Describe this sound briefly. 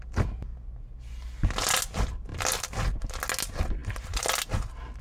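Thick, glossy beaded slime being stretched, folded and pressed by hand.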